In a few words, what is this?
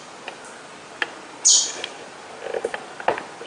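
bird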